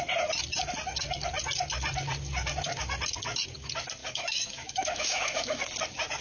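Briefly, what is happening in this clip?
Eating sounds: a metal spoon scraping and clinking in a ceramic bowl of rice, with chewing, heard as many short sharp clicks over a low rumble.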